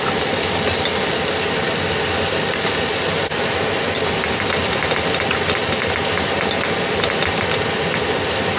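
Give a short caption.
Sliced beef, onion and green chili peppers sizzling in a nonstick pan while a wooden spatula stirs them, with frequent sharp taps and scrapes of the spatula on the pan.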